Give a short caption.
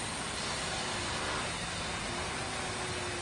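Steady running noise inside a container truck's cab at low speed: the diesel engine's low rumble under an even hiss.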